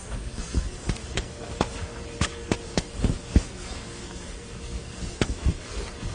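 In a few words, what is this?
tapping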